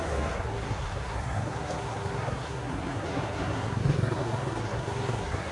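Motorcycle cruising at a steady speed along a paved road: engine and road noise as one even, low rumble.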